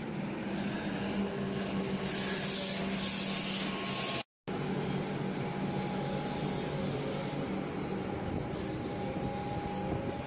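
Melbourne suburban electric trains at the platform: a Comeng train running in with a steady electrical hum and a hiss partway through. After a cut, another electric train with the same hum pulls away, its traction motors whining up in pitch.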